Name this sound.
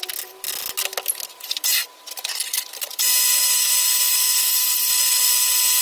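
lathe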